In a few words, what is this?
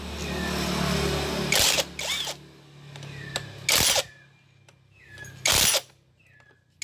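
ratchet wrench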